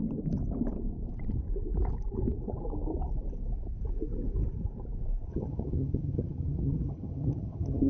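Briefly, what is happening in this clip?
Swollen river current after a flash flood heard with the microphone underwater: a loud, muffled low rumble of rushing water with gurgling and scattered small clicks of bubbles or debris.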